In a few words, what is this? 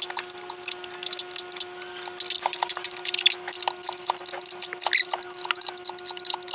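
ratchet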